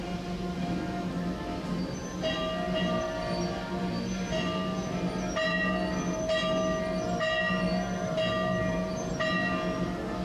Prichard Barn, S Campbell St, Abilene, KS, USA - From Inside the Barn
From the second story of the 1915 Prichard Barn, located on the grounds of the Dickinson County Heritage Center, a number of sounds are heard. Just to the south, the Abilene & Smoky Valley Railroads steam engine (Santa Fe 4-6-2- Pacific #3415) passes by. To the northwest, the Centers 1901 C.W. Parker carousel operates, as a visitor rings the bell near the schoolhouse (northeast). Further to the south, amplified sounds from the Trails, Rails & Tales festival can be heard, followed by footsteps on the wood floor. Stereo mics (Audiotalaia-Primo ECM 172), recorded via Olympus LS-10.